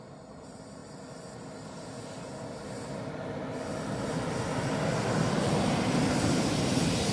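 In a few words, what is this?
freight train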